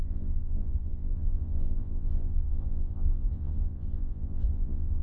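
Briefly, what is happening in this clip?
Motor vehicle driving: a steady heavy low rumble of engine, road and wind noise.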